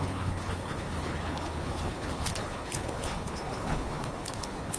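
Eastern gray squirrel chewing and cracking bird seed and nuts: a run of small, sharp crunches and clicks, thickest in the second half. A low background rumble fades out about three seconds in.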